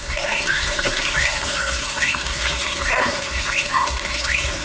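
Bangamary fish deep-frying in a pan of oil, a steady fine sizzle with tiny crackles. Over it, a fast run of short chirping calls from an animal, about three a second, each rising and then falling, with lower bubbling notes between them.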